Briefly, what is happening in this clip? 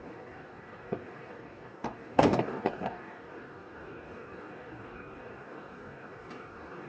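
Hand tools and a PVC tee fitting knocking and clicking against a table as the softened pipe stub is pried out.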